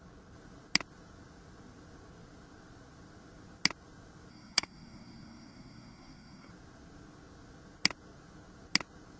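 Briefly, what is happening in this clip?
Computer mouse button clicking.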